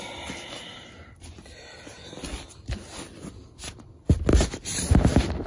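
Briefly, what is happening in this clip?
Close handling noise of an LP and its cardboard jacket against the microphone.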